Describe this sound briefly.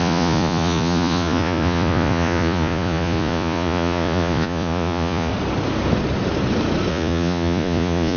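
Street traffic on a wet road: a steady hiss of tyres and engines.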